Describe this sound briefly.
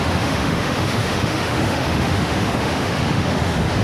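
Rough, churning sea water rushing in a strong current, with steady wind buffeting the microphone.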